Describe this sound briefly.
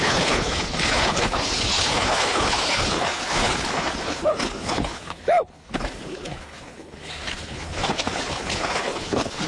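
Skis scraping and hissing over packed snow while skiing through trees, with wind rushing over the microphone.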